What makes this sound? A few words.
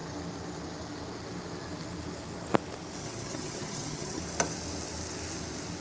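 spatula and pan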